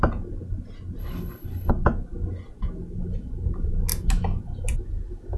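Stylus nib tapping and scratching on the glass screen of an XP-Pen Artist 15.6 Pro pen display, a series of light clicks as strokes are drawn, with a few sharper taps around four seconds in.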